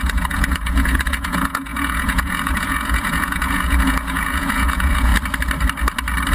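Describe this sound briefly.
Downhill mountain bike riding over a rocky dirt trail, heard from a GoPro mounted on the bike: a steady low wind rumble on the microphone with constant rattling and clatter of the bike and tyres over stones and gravel.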